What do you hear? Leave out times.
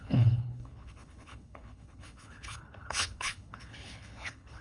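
Mechanical pencil sketching on paper: many light, short scratching strokes.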